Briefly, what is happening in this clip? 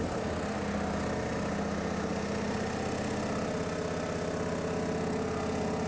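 The Kawasaki FH661V V-twin engine of a John Deere X320 riding mower just after starting.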